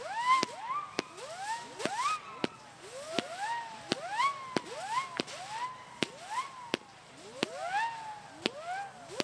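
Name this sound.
firework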